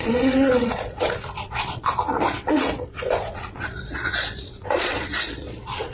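A toothbrush scrubbing a toddler's teeth in short, irregular strokes, with one brief voiced sound about half a second in.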